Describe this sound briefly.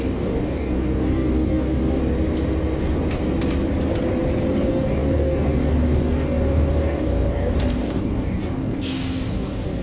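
Onboard bus engine and drivetrain with a steady low rumble.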